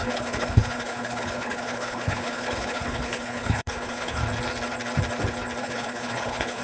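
Steady mechanical hum made of several even tones, with a few faint low thumps scattered through it.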